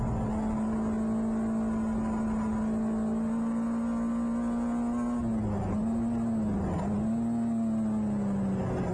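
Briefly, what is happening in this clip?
Onboard sound of a PRB Clubman Seven-style race car's engine at racing revs, with wind and road noise.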